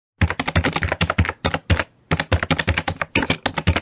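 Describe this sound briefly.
Rapid, irregular clicking in quick runs, broken by short pauses.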